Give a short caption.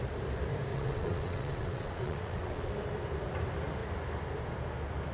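Steady city-street background noise.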